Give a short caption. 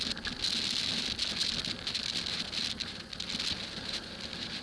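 Wind rushing and buffeting over the microphone of a camera on a moving motorcycle, with the bike's engine running steadily underneath.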